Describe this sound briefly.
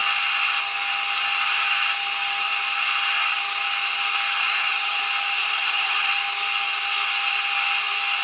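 Mini lathe running with a steady motor whine while a parting tool cuts off a metal bar in the spinning chuck.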